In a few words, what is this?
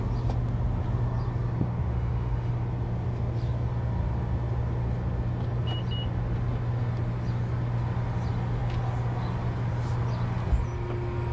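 car engine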